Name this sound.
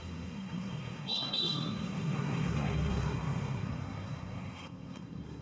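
vehicle horn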